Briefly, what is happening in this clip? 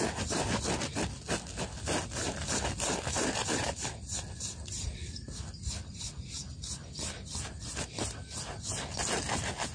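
A hand stirring and kneading damp powdered fishing bait in a basin.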